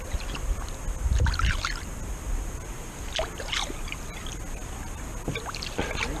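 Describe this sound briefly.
Soft water sounds around a kayak: small splashes and drips scattered irregularly over a low, steady background.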